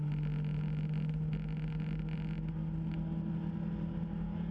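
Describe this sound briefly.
Four-cylinder enduro race car's engine heard from inside its stripped cabin.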